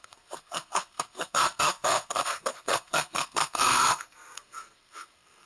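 A person laughing hard in rapid, wheezing, breathy gasps, building to a loud burst about four seconds in, then trailing off.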